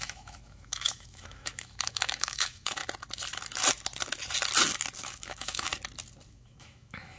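A hockey trading-card pack's wrapper being torn open and crinkled by hand, a dense run of crackles that builds up and then dies away about six and a half seconds in as the cards are pulled out.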